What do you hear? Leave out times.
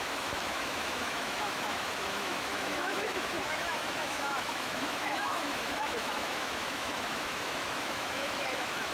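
Steady rush of a shallow, rocky creek running over stones, with faint voices in the background.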